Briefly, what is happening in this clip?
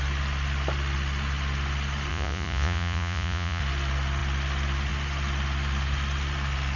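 Mini excavator's diesel engine running steadily.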